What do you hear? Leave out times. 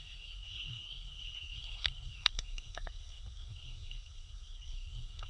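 Chorus of spring peepers: many short, high peeps overlapping into a steady, slightly wavering trill, over a low rumble.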